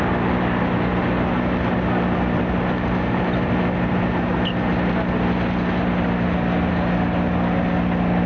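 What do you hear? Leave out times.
Lisbon tram running on its rails, heard from aboard as a dense rattling rumble.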